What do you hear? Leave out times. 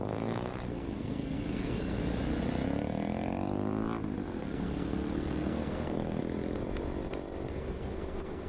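Suzuki Max 100 two-stroke single-cylinder motorcycle running on the move.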